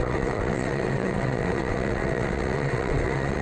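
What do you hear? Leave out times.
Electric rack-railway railcar of the Gornergratbahn running downhill, heard from inside the car.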